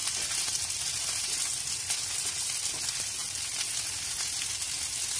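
Chopped okra frying in hot oil in a non-stick pan over a high gas flame, a steady sizzling as it is turned with a silicone spatula.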